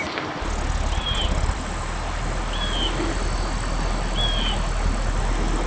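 Rural field ambience: a steady hum of insects, with a bird giving a short, high, falling call about every second and a half. A low rumble comes in under half a second in and stays under it.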